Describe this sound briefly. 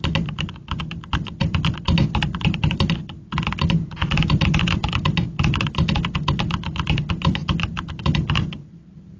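Custom mechanical keyboard, a Rama Works Koyu case with stock Boba U4T tactile switches and GMK Laser keycaps, being typed on in fast, dense runs of keystrokes.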